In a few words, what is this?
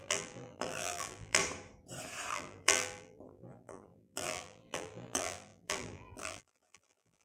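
spoon scraping pan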